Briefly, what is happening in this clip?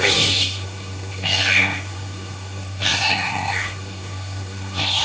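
Domestic cat meowing repeatedly.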